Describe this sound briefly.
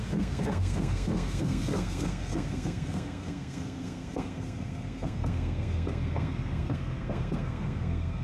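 Train wheels clicking over rail joints as a train runs along the track, over a steady low rumble.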